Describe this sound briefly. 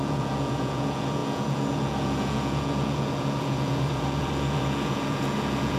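John Deere 2038R compact tractor's three-cylinder diesel engine running steadily while mowing with its 72-inch mid-mount deck.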